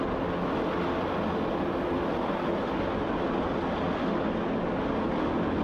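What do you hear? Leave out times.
Electric rack-railway train of the Rochers-de-Naye cogwheel line running steadily downhill: a continuous running noise with a hum of several steady tones from the drive and cog gearing.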